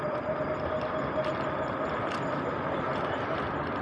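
Steady rush of wind and road noise from riding an electric bicycle along a city street, with a faint steady whine that fades about halfway through and a few light clicks.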